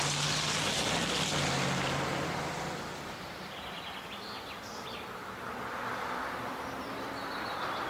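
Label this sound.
car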